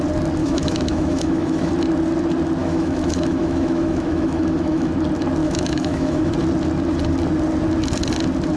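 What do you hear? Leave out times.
Bicycle rolling along a paved path, heard from a camera mounted near the front wheel: a steady tyre and road rumble with a hum that drifts slightly in pitch, and frequent light rattles and clicks.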